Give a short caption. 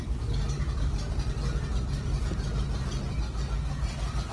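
MerCruiser 4.3LX V6 Alpha One sterndrive engine starting.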